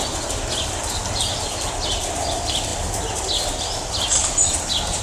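Ridden horses walking on the sand footing of an arena: an uneven run of soft hoof footfalls.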